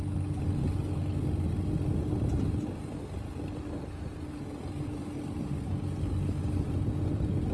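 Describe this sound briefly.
1953 Farmall Super H tractor's four-cylinder engine running steadily as the tractor is driven.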